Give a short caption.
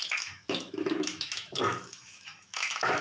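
Cumin seeds crackling and popping in hot ghee in a kadai as they splutter, with a few short pitched sounds over the crackle.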